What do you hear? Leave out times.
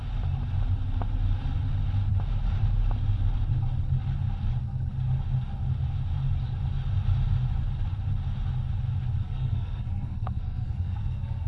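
Wind buffeting the microphone as a steady, fluctuating low rumble, over the rush of water along the hull of a racing yacht sailing hard upwind.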